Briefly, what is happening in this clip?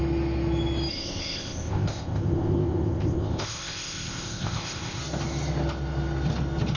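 Diesel railcar running and slowing into a station, heard from the cab.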